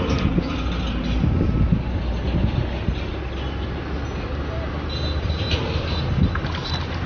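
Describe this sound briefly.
Outdoor riverbank ambience with a low steady rumble.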